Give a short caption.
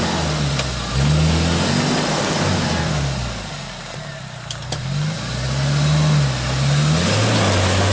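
Suzuki Vitara 4x4 engine revving hard and easing off over and over as the vehicle works up a steep, muddy bank off-road. There are two quieter stretches.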